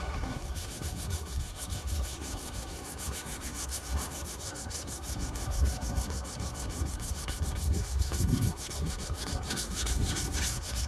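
Sandpaper on a hand sanding block rubbed back and forth over the primed wheel arch of a Honda CRX, in quick, regular scratching strokes. The sanding stops just before the end.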